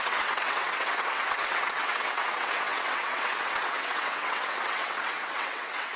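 Audience applauding, a dense steady clapping that starts abruptly and eases slightly near the end.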